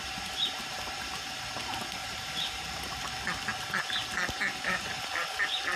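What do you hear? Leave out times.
Ducklings peeping.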